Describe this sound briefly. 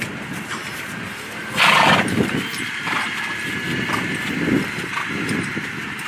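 Show-jumping horse cantering on grass: soft, regular hoofbeats.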